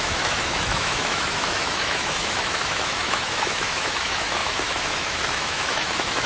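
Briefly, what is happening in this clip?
Rain falling steadily: an even hiss of many drops, with scattered single drop ticks.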